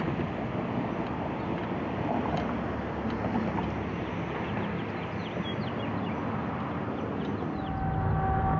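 Steady outdoor wind and distant traffic noise with faint bird chirps. About eight seconds in it changes to a steady low hum under a held chord of several higher tones.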